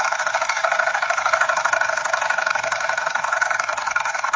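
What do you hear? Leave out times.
SteamCo STC-01 model steam engine's single cylinder running with a rapid, even chuff of exhaust steam.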